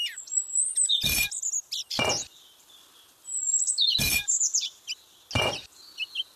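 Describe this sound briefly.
Miniature clay bricks set down by hand one at a time, clicking against each other.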